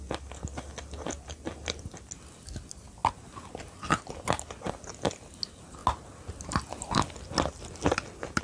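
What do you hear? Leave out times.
Close-up crunching and chewing of dry, chalky clay chunks in the mouth: a steady run of sharp crackles, with a few louder crunching bites.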